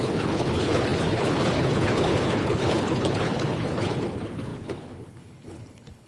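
Applause from the members of parliament in the chamber, loud at once after the speaker's sentence, holding for about four seconds and then dying away.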